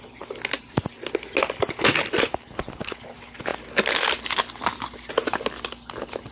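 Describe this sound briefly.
Plastic and foil toy packaging crinkling as the packets are handled and pulled out of the container, coming and going in irregular spells with a few sharper crackles.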